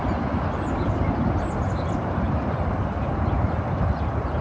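Steady low outdoor background rumble of the city, with a few faint, short, high bird chirps scattered through it.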